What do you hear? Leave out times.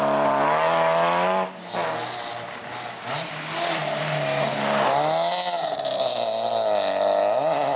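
Small petrol-engined rally cars driven flat out on loose gravel, one after another: engines revving high and dropping sharply at each gear change. Tyres slide and scrabble on the gravel.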